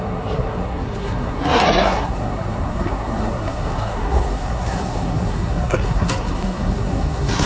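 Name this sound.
workshop ambience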